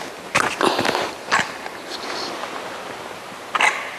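Camera tripod legs being set out: a few sharp clicks and knocks from the leg locks and joints, the two loudest about a second apart early on, and one more near the end.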